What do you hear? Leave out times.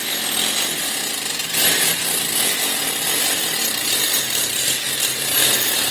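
Handheld electric power tool running continuously against a laterite brick wall, working a channel for electrical conduit.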